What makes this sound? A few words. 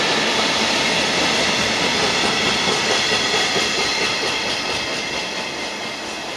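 freight train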